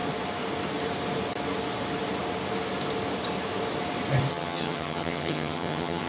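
Steady low room hum through the lecture microphone, with a handful of faint small clicks scattered through the middle and a soft thump about four seconds in.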